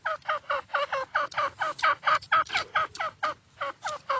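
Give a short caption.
Grey francolin calling.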